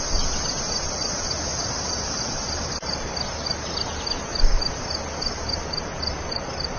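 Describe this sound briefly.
Crickets chirping steadily: a dense high trill with a fast, even pulse. Occasional low thumps, several times.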